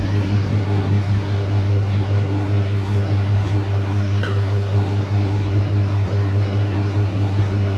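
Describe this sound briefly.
A steady low mechanical hum runs throughout.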